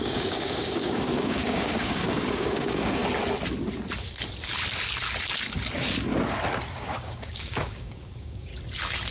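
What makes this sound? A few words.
hose spray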